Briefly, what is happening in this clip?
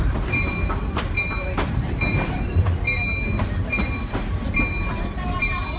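Old railway passenger car rolling along the track.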